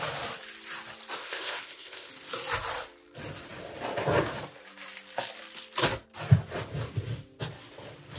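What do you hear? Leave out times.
Bubble wrap and plastic packaging crinkling and rustling as a cardboard box is unpacked by hand, with irregular crackles and a few sharper handling knocks.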